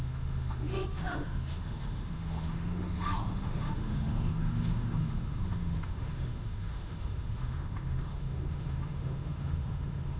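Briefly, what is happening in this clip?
Steady low rumble of a moving road vehicle, engine and tyre noise heard from inside the vehicle.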